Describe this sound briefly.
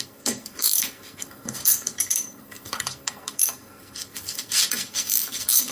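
Socket ratchet clicking in short runs, with metal tools clinking, as the bolts holding the gearbox to a motorcycle starter motor are undone.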